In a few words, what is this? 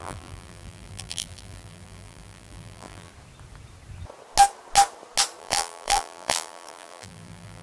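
revolver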